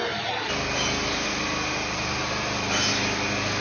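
A steady low machine hum with a rushing noise behind it, starting suddenly under a second in and then holding even.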